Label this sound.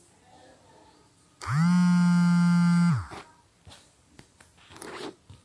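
spoon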